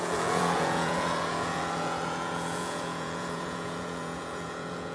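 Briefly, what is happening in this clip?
Four-stroke engine of a radio-controlled model boat running on the water.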